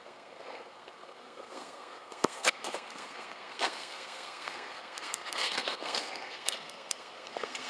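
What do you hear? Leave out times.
Foil balloon crinkling and crackling as hands turn it over.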